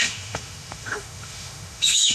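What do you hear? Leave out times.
Infant macaque crying in shrill, falling screams.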